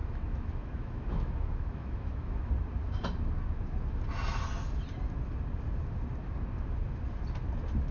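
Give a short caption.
Interior of a Tokaido Shinkansen bullet train in motion: a steady low rumble.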